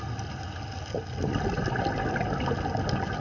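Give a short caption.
Scuba diver breathing through a regulator underwater.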